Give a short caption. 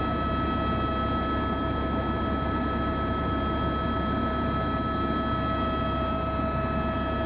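Helicopter cabin noise in flight: a loud, steady low drone and rushing air with several steady high-pitched whines on top.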